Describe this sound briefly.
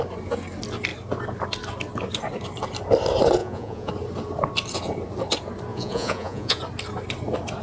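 Close-miked eating: a metal spoon and wooden chopsticks clicking and tapping against a glass bowl of fish congee broth, with a few louder slurps from the spoon and chewing.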